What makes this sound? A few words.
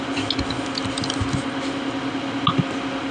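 mouse and keyboard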